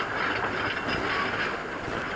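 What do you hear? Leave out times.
Small narrow-gauge steam locomotive running, heard from its footplate.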